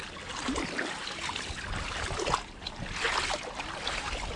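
Shallow seawater sloshing and splashing as a hand and wading legs move through it, with wind rumbling on the microphone.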